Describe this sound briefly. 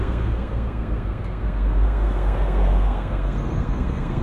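Road traffic on a city street: a steady low engine rumble with several cars passing by one after another, each swelling up and fading away.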